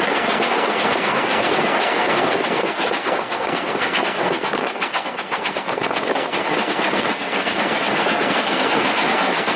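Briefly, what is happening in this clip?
LMS Black Five 44806 steam locomotive working, heard from an open carriage window just behind it: a fast run of exhaust beats over the rumble and clatter of the train.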